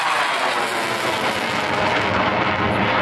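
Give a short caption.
Eurofighter Typhoon's twin EJ200 turbofan engines passing overhead.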